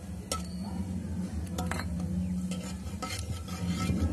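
Steel ladle stirring and scraping cumin seeds in hot oil in an aluminium kadai, the seeds sizzling lightly as they roast, with several sharp clinks of the ladle against the pan.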